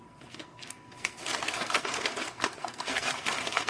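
Paper bag and packaging rustling and crinkling as a hand rummages inside, a dense run of small crackles starting about a second in.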